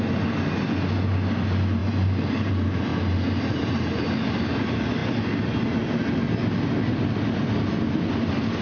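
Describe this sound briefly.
Double-stack container train's well cars rolling past at a steady speed: continuous wheel-on-rail noise with a low hum underneath.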